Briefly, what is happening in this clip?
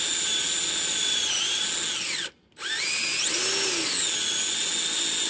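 Electric drill boring out a broken oil pan bolt in the engine block with a larger bit.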